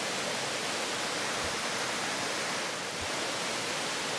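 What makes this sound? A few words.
river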